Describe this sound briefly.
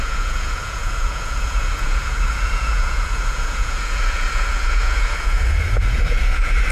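Wind blowing over a GoPro's microphone and longboard wheels rolling on asphalt at downhill speed.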